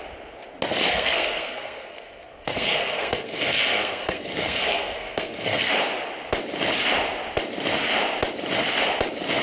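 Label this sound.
rifle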